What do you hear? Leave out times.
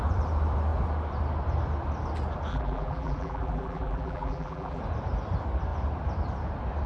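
Steady outdoor background noise.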